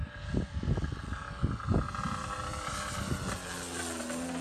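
Wind buffeting the microphone, then a radio-controlled Corvus Racer model jet passing low. It carries a JetCat 80 turbine and a gas piston engine. From about two seconds in, a turbine hiss and whine and the engine's steady drone build up and hold loud.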